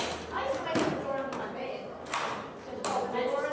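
Four sharp knocks spread over a few seconds, with indistinct voices between them.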